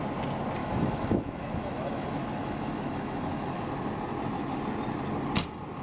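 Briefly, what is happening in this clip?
Diesel engine of a 2012 KME fire pumper idling steadily.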